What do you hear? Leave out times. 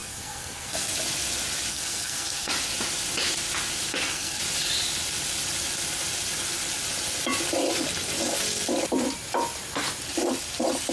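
Spiced chicken frying in a hot metal wok.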